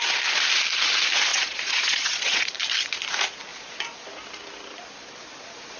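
Clear plastic packaging crinkling and crackling as it is handled and pulled open, for about three and a half seconds before it goes quiet.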